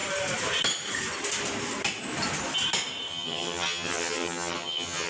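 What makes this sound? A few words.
cleaver chopping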